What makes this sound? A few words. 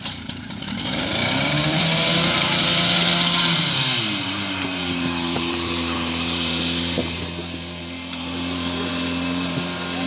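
fire pump engine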